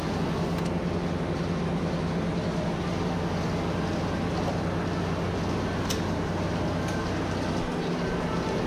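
Barn machinery running with a steady low hum, and a single sharp click about five and a half seconds in.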